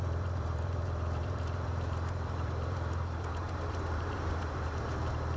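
Birkin Super Seven's engine droning steadily at cruising revs, recorded by an onboard camera in the open car, with road and wind noise over it.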